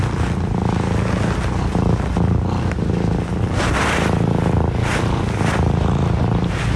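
Serval purring steadily, a low pulsing rumble, with a few louder breathy rasps as it holds and mouths a person's arm while being stroked. The sound cuts off abruptly near the end.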